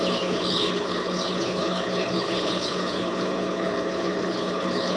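Industrial sewing machine's motor humming steadily while the machine sits idle, with fabric handled close by and a few faint high chirps.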